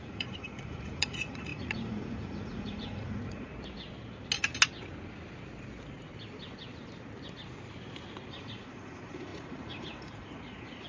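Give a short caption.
Steel knife and fork clinking and scraping on a porcelain plate while cutting a meatball and boiled potato.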